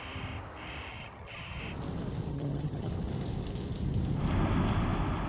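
A crow caws three times over a low rumble. From about four seconds in, the rumble gives way to a louder, steady roar of a forest fire burning.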